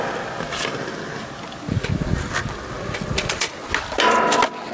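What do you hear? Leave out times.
Skateboard wheels rolling on concrete, broken by several sharp clacks of the board popping and landing.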